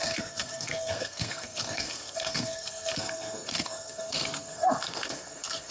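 Bulls drawing a plough through a field: irregular knocks and clicks, with a faint steady tone underneath and a short pitched call about four and a half seconds in.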